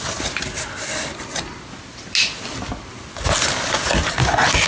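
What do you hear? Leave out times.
Cardboard shipping box being opened by hand: packing tape slit and pulled, flaps prised open with scraping and several sharp snaps.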